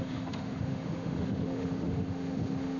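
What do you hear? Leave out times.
A fishing boat's engine running with a steady hum, with scattered low voices over it.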